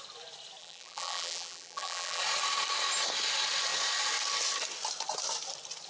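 Dry leaf litter rustling and crackling as macaques shift about on it. A short rustle comes about a second in, then a longer stretch of close, crackly rustling with many small clicks that thins out into scattered crackles.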